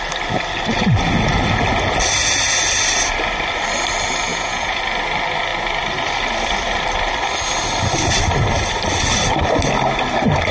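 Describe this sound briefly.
Underwater diving-camera sound.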